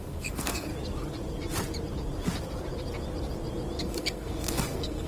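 Rat moving through dry grass: a few faint rustles and short high squeaks over a low steady hum.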